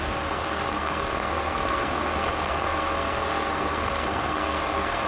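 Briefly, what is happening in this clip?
RV-9A light aircraft's piston engine and propeller in cruise flight: a steady drone with a constant hum, unchanging throughout.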